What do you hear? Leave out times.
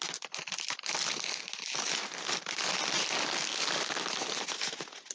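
Thin plastic packaging crinkling and rustling as a bagged pack of yarn skeins is handled. It goes on nearly continuously.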